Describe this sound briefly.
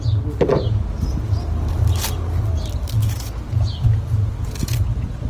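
A stick striking a whole coconut held in the hand, cracking its hard shell open.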